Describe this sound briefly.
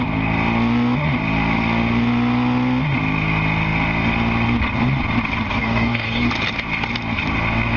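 Crosskart engine heard from the inboard camera, revving hard and dropping back again and again through gear changes.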